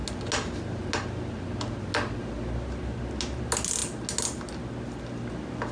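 Irregular sharp metallic clicks and clinks of a wrench working the rear brake master cylinder mounting bolts on an ATV frame, with a quick cluster of clicks about three and a half seconds in.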